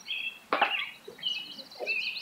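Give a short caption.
Several songbirds chirping and trilling faintly, in many short overlapping calls.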